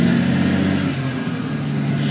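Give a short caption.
Semi truck's diesel engine heard from inside the cab, pulling up through the gears of a manual transmission.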